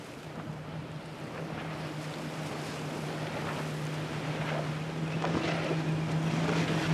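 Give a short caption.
Outboard engines of a fast-running center-console fishing boat, a steady drone that grows louder as the boat comes closer.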